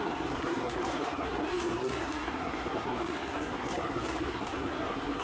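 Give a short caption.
Brief rustles and small metallic clicks from a Michael Kors backpack's zippers and metal pulls being handled, a few times over a steady background hiss.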